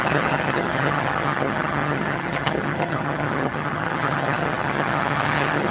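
Steady cabin noise of a taxi being driven, the road and engine sound heard from the back seat, with a low, even hum underneath.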